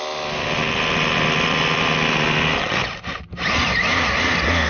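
A power drill boring into a concrete pad through a steel mounting bracket, drilling the hole for an anchor bolt. It stops briefly about three seconds in, then drills again.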